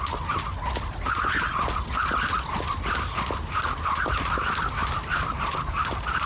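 A skipping rope turned fast through side swings and crosses: it whirs through the air and taps the paving in a steady rhythm, about three taps a second.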